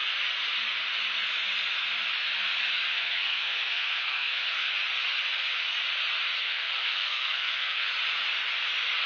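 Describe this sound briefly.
Steady rain falling, a dense, even hiss without a break.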